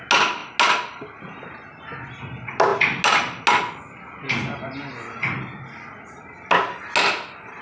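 Hammer striking the wooden handle of a chisel, cutting a mortise into a mahogany board: eight sharp strikes in three groups of three, three and two, about half a second apart.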